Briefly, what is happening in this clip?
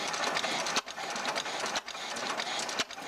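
1919 Hercules 7 HP kerosene stationary engine running.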